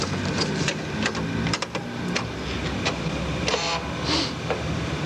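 Fairlight CMI's 8-inch floppy disk drives clicking and chattering as a disk is handled and a voice loads from it, with two short hissy scrapes about three and a half seconds in, over a steady electrical hum.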